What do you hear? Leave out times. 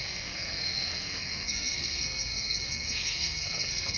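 Night chorus of crickets and other insects.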